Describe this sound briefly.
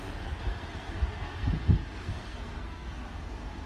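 Class 158 diesel multiple unit in GWR green passing along the platform, its engines and wheels on the rails swelling to a peak and fading as it moves away. A few sharp clicks of the wheels over rail joints sound as it goes.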